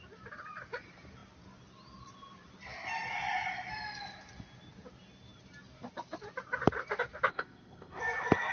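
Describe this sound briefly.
Free-range chickens calling.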